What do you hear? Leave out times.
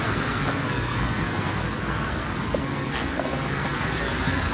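Model trains running on the track of a layout.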